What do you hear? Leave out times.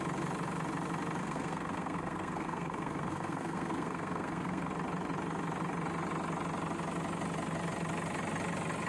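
Diesel engine of a Manitou TLB 740S backhoe loader idling steadily at about 600 rpm while the front loader arm is raised on the hydraulics at idle, with no throttle applied.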